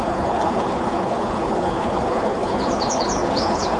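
Steady background noise, with a small bird chirping a quick series of short, high notes starting a little under three seconds in.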